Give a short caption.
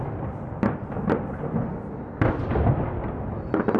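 Aerial fireworks shells bursting, a dozen or so sharp bangs at irregular intervals over a continuous rumble.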